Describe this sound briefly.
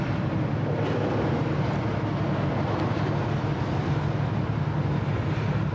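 Steady low drone of marine diesel engines from the tug and crane ship under way, over an even rushing noise of water and wind.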